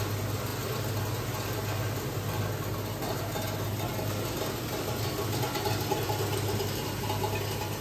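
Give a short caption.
ZYL-75 screw and bonded-washer assembly machine with its hopper and conveyor feeders running: a steady mechanical hum with hiss.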